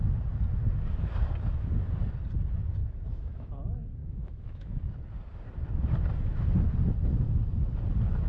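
Wind buffeting a camera microphone on an open ski slope, a low rumbling rush that grows louder and steadier about six seconds in as the camera skier starts moving down the run.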